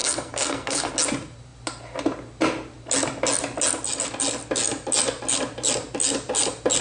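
Socket ratchet clicking in quick back-and-forth strokes, about three a second, as bolts are run in to fasten a miter saw to its plywood base. There is a short pause about one and a half seconds in before the strokes resume and keep on steadily.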